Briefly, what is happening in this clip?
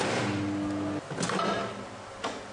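Countertop microwave oven being used to melt butter: the door clicks shut.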